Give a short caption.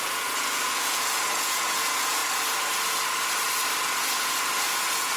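Small petrol engine of a cart-mounted pressure washer running steadily under load, over the constant hiss of the high-pressure water jet.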